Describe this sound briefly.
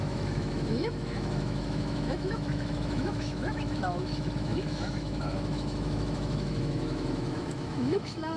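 Campervan engine and road noise heard from inside the cab while driving: a steady drone.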